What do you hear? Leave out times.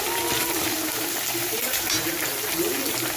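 Stuffed potato tikkis shallow-frying in hot oil in a kadhai.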